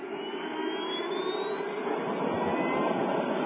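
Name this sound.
model turboprop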